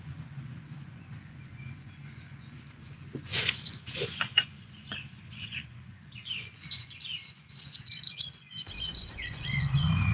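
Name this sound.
birds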